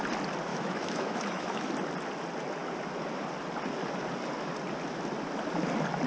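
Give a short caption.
Fast river current rushing and rippling around a canoe running a shallow riffle.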